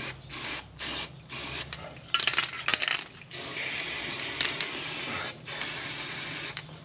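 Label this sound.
spray can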